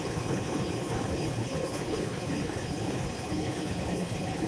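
Steady rushing fan noise with a low hum underneath, like a machine's cooling fan running without a break.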